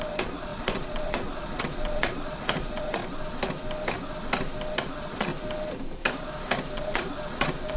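Epson EcoTank ET-4800 inkjet printer printing a sheet of labels: the print-head carriage shuttles back and forth with a click at each pass, about two a second, over a steady motor tone. There is a short pause about two-thirds through and a sharper click near the end.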